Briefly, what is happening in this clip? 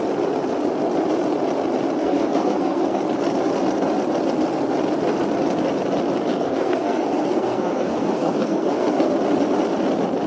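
Wheels of a trolley suitcase rolling over a rough road, a steady rattling rumble.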